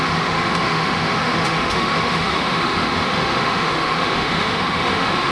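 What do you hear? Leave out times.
Diesel engines of fire engines running steadily at high revs to drive their water pumps, a continuous drone with a few steady tones.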